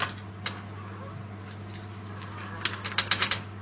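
Light clicks and taps as a bottle of liquid glue and paper are handled on a craft table, with a quick run of small clicks about three seconds in and a sharper click near the end. A steady low hum runs underneath.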